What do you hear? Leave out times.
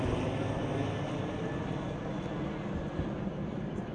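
Aircraft passing.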